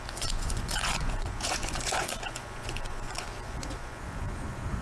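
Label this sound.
card pack wrapper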